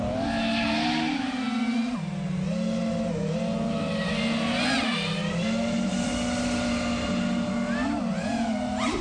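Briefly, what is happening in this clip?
The brushless motors and propellers of an FPV quadcopter in flight, fitted with iFlight Xing 2306 2450kv motors.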